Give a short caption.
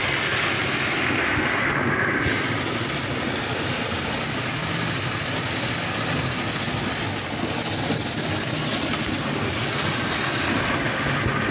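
Model Class 47 locomotive hauling Mk3 coaches round a model railway layout: a steady running noise of motor and wheels on the track.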